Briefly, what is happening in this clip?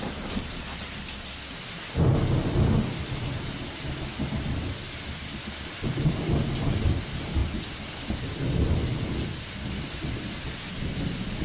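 Thunderstorm.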